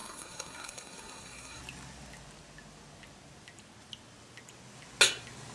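A metal enamel coffee pot set down on a gas stove's iron grate: one sharp clank about four and a half seconds in, over a low steady hum and a few faint ticks.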